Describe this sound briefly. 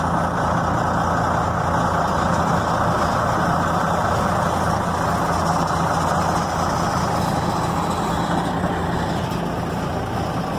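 1996 Ford L8000 truck's diesel engine running steadily while it drives the hydraulics of the rotator grapple crane working its boom and clamshell bucket.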